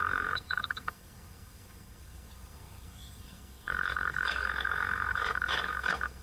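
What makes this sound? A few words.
frog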